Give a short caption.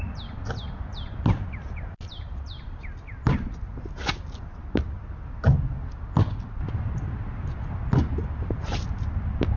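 A basketball bouncing on an outdoor concrete court and slapping into the hands.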